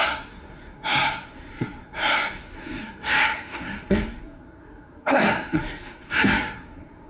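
A man breathing hard and fast from the exertion of burpees, a loud rasping breath about once a second. A few dull thumps, hands and feet landing on the exercise mat, come in the second half.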